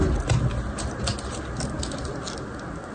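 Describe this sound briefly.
Silicone resin mold being flexed and peeled off a cured resin heart shaker piece during demolding.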